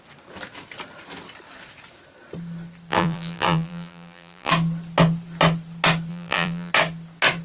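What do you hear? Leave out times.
Hand hammer blows breaking rock in a dug trench.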